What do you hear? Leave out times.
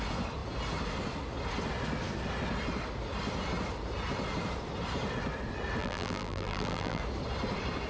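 Container freight wagons rush past at close range, their wheels clacking in a steady rhythm over the rail joints.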